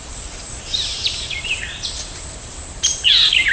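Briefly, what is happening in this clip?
Songbirds chirping and calling in short swooping phrases over a low steady rumble.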